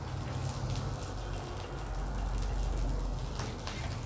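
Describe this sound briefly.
Green chillies, peanuts and garlic sizzling in a little hot oil on a tawa, a steady frying sizzle with scattered small crackles.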